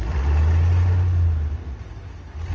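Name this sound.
truck engine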